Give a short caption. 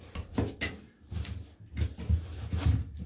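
A hand scraper scraping old wax and grime off a toilet flange and the floor around it in quick, irregular strokes.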